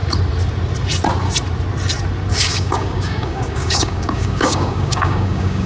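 Tennis ball being struck by racket strings and bouncing on a hard court during a singles rally: a string of sharp pops at uneven intervals, the two loudest about a second in and just past halfway. A steady low rumble runs underneath.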